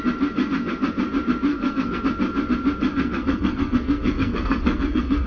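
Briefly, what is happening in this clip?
Miniature steam locomotive chuffing steadily as it hauls a train of coaches, with a low rumble of wheels on the rails.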